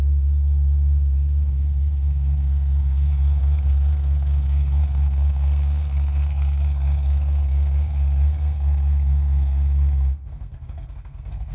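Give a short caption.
1951 Chevrolet pickup's engine running with a steady low drone.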